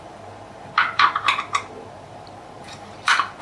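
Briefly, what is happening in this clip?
Light clicks and taps from an aluminium-tray pop pop boat and a plastic dropper being handled while water is put into the boat's aluminium tube boiler.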